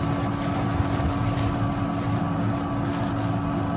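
A steady mechanical hum holding a few constant tones, with faint rustling and clinking of tangled bead and chain jewellery being pulled apart by hand.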